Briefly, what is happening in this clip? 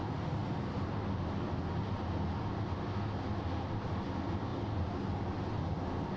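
Moscow metro train running between stations, heard from inside the car.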